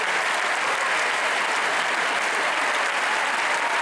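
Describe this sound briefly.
Large crowd applauding steadily, a dense unbroken clapping.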